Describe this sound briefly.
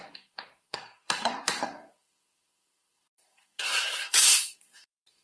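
Metal drill parts being handled and set against each other: a series of separate clicks, knocks and light rattles, from a small electric drill motor, its bearing and metal bracket and the aluminium gear housing.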